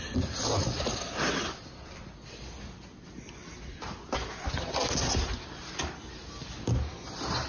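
Foam packing inserts and a cardboard box being handled: scattered rustles and scrapes, the loudest a little after four and a half seconds in, with a sharp knock about six and a half seconds in.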